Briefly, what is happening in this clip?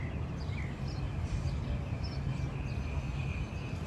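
Small birds chirping many times in quick, short calls over a low, steady outdoor rumble.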